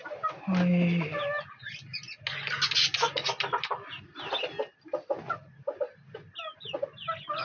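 Caged budgerigars chattering with many short chirps and quick rising and falling calls, after a short low hum about half a second in.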